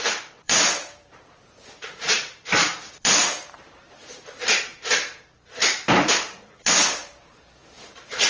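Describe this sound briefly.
Umarex Legends Cowboy Rifle, a CO2 lever-action air rifle, firing steel BBs.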